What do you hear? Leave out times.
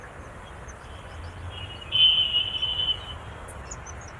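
Asian green bee-eaters calling.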